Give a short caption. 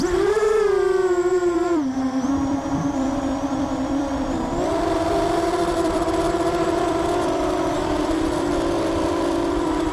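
Lumenier QAV250 quadcopter's four brushless motors and propellers whining in flight, heard close from the onboard camera. The pitch rises and falls with the throttle.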